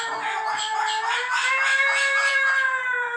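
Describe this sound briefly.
Moluccan cockatoo vocalising in long, drawn-out calls that slide up and down in pitch, with a rough, hissy edge in several stretches.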